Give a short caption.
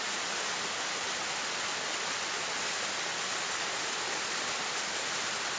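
Waterfall of about 25 metres crashing down a rock face into a pool: a steady, dense rush of falling water.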